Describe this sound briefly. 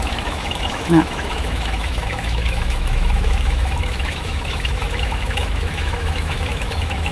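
Water trickling steadily over the lobed basins of a small cascading garden fountain.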